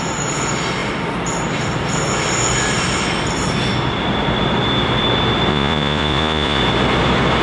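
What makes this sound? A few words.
freight train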